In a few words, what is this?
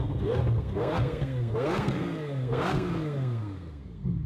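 car engine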